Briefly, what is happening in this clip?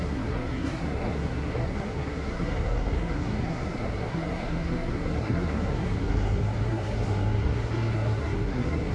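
Cabin sound of a Scania N280UB compressed-natural-gas city bus under way.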